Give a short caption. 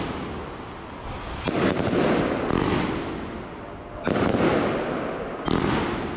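Consumer firework battery (cake) firing shot after shot.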